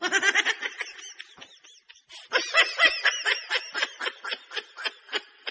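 A person giggling and snickering in a long run of quick, high-pitched laughs.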